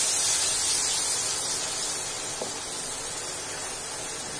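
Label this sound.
frying spices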